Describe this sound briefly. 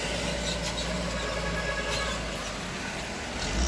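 Truck diesel engine pulling past under throttle: a steady low rumble.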